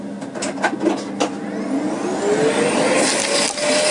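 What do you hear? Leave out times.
CNC router spindle running with its cutter machining a Delrin block: a steady, high whine with the noise of cutting.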